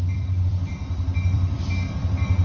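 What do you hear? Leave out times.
Canadian National diesel freight locomotives passing slowly.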